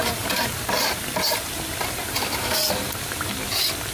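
Spiral jalebi deep-frying in hot oil, sizzling steadily while a thin stick turns them. Short, louder bursts of sizzle come several times.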